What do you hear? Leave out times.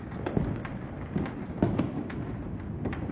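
Neighbourhood consumer fireworks going off many at once: overlapping bangs with a ringing tail and a constant crackle of smaller pops.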